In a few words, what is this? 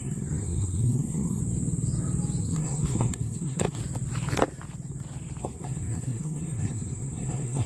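outdoor ambience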